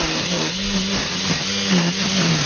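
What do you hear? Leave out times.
Makita cordless string trimmer running at a steady high speed, its line cutting long grass along a path edge.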